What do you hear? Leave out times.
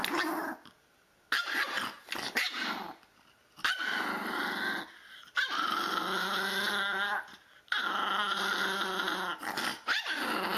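Pomeranian growling in long unbroken stretches, broken by sharp barks and yips, as it attacks a TV remote held in front of it.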